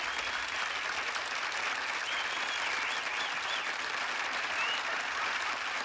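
Studio audience applauding loudly, a steady dense clatter of clapping.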